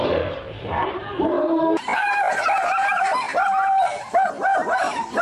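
A dog barking and yelping at a fast pace. The first two seconds are rougher, noisier barks; after that comes a quick string of short, higher yelps.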